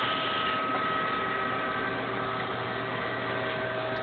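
Steady low electrical hum and hiss, with a few faint high tones held steady throughout; no distinct events.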